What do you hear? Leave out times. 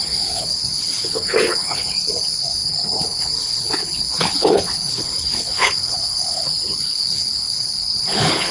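Asian elephant feeding on sweet potatoes: a few short crunches and rustles.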